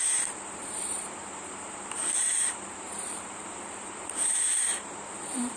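An insect chirping in short high-pitched bursts, a loud chirp about every two and a half seconds with a fainter one in between.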